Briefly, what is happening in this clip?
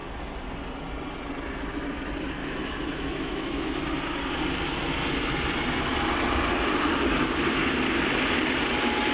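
Mainline steam locomotive approaching with a heavy train, its exhaust and running noise building steadily louder as it nears.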